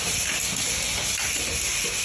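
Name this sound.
sanding block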